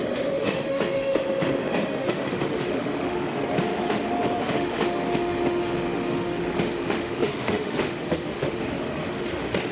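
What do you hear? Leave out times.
Yellow JR West 115 series electric trains running past, wheels clicking over rail joints in a quick uneven rhythm with ringing tones from the wheels.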